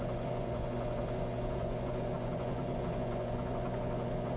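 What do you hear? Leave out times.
Drill press motor running with a steady hum, spinning an official BSA Pinewood Derby wheel while a razor saw blade is held against its edge to thin the wheel.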